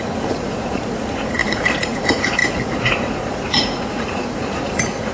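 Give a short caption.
Metal fork clinking and scraping against a ceramic plate while pulling apart tender meat.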